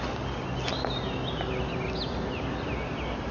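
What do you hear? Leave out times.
Outdoor ambience: small birds chirping now and then over a steady low rumble, with a few sharp clicks.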